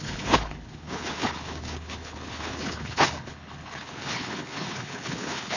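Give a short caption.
Cardboard and brown paper rustling and crinkling as they are handled and laid on the ground for mulching, with three sharp knocks spread through it.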